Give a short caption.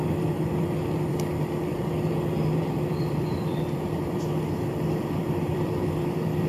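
Small 7.2-volt DC motor spinning the plastic fan of a homemade cardboard air conditioner, running at constant speed with a steady hum and whir of air.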